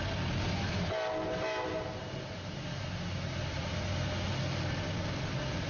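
Diesel freight locomotive running with a steady low engine drone. About a second in, a short horn blast of stacked pitches sounds for under a second.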